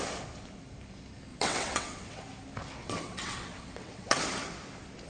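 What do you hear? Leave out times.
Badminton racket strings striking a shuttlecock in a rally.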